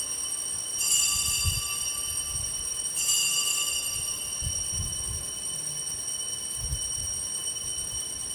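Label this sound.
bell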